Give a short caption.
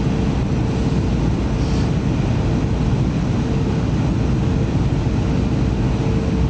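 Steady low rumble of airflow and turbofan engines, heard inside the passenger cabin of an Airbus A321neo airliner in flight, with a steady mid-pitched tone running through it.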